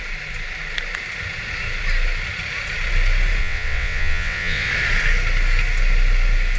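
Riding a Kymco Like 125 scooter through rain on a wet road: a steady low rumble of wind and engine under a hiss of rain and tyre spray, with scattered small ticks.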